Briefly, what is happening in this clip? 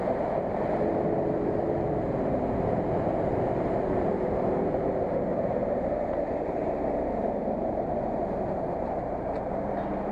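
Nissan Patrol off-roader driving through shallow floodwater.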